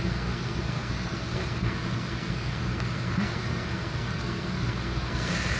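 Steady low room hum and hiss, with faint handling rustles and a couple of soft taps, about two and three and a half seconds in, as hands squeeze an iPhone 6.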